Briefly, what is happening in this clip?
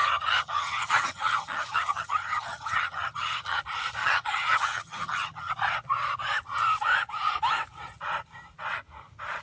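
American Pit Bull Terrier panting hard and fast, with high whines, while straining at its chain.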